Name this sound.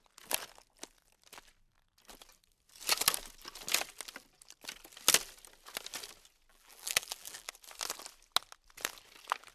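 sticks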